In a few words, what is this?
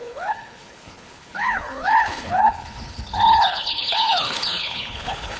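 animal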